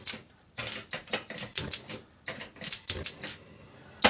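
Food frying in a covered frying pan on a gas burner, crackling and popping in quick, irregular clusters of clicks.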